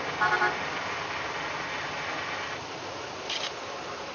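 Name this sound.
car horn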